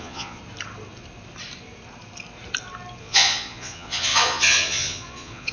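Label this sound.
chewing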